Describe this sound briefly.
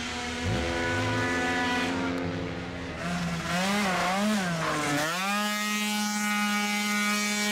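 Racing motorcycles at full throttle on a hillclimb, engines revving up and dropping back through gear changes as they pass.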